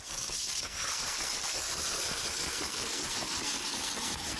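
Hand-cranked ice auger drilling into thick ice: a steady grinding rasp of the cutting blades chewing through, building up within about the first second and then holding an even level.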